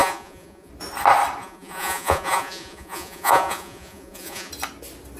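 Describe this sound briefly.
Chinese cleaver chopping ginger on a wooden cutting board.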